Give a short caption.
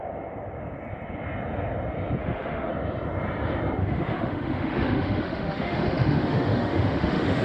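Airbus A321 jet airliner on final approach with gear down, flying low directly overhead.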